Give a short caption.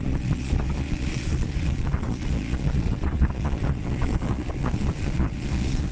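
Small motorboat under way at speed: its engine hums steadily while spray splashes and slaps against the hull, with wind buffeting the microphone.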